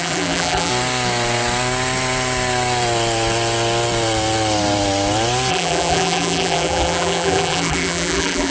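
Gasoline two-stroke chainsaw running at high revs while cutting through a thick tree log. Its pitch dips briefly and recovers about five seconds in, then falls away near the end as it winds down.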